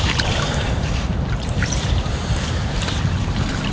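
Wind rumbling and buffeting on the microphone, over faint splashing of water at the bank edge where a small hooked pike is being drawn in.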